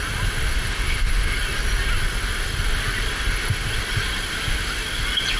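Steady hiss of water rushing over a weir, under an uneven low rumble of wind on the microphone, with a few short bird chirps near the end.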